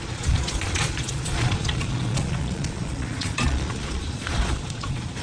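Hot oil sizzling as poha and potato fingers deep-fry in a kadai, with a few sharp metal clicks of a wire skimmer and a slotted spoon against the pan as the fried fingers are lifted out.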